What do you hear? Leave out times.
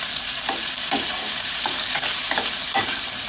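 Whole shell-on shrimp sizzling in hot oil in a wok as they fry golden on both sides, with a steady hiss and the spatula scraping and knocking against the pan at irregular moments as they are turned.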